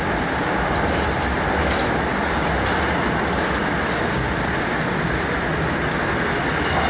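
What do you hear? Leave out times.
Airport Railroad electric train running at speed through a tunnel, heard from inside the car: a steady rumble and roar of wheels on rail, with light ticks now and then.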